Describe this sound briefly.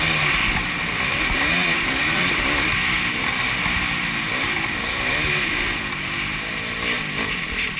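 Honda CRF250 dirt bike's four-stroke single-cylinder engine under way, its pitch rising and falling as the throttle opens and closes through the gears, easing off briefly a few times, with wind rush on the helmet-mounted camera.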